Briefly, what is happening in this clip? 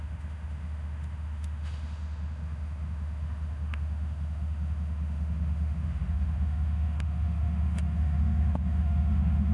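Florida East Coast Railway diesel freight train approaching.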